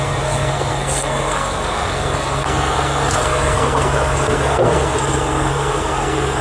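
Mini excavator's diesel engine running steadily, with one loud clank about four and a half seconds in and a few lighter knocks.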